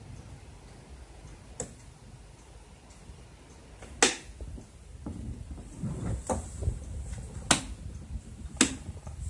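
Relays on the control board of an AEG Öko Lavamat 60600 washing machine clicking as the board runs its wash program normally, switching the motor and water valves: five sharp single clicks a second or more apart. A low rumble comes and goes in the middle.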